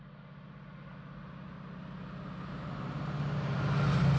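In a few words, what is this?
diesel locomotive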